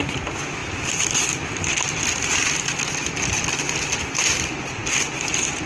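Printed wrapping around a pair of shoes rustling and crinkling in irregular bursts as it is pulled back inside a cardboard shoe box, with the loudest crackles about two seconds in and again near four and a half seconds.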